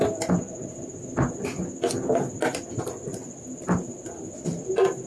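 Chopsticks clicking and knocking against a stainless-steel pot and a bowl as noodles and greens are lifted across, about eight irregular light clicks. A steady high-pitched tone runs behind them.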